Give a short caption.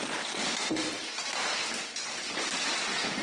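Armoured combat sparring: rattan weapons striking steel armour and a shield in a rapid, uneven run of knocks and thuds, mixed with the clatter of plate armour as the fighters move.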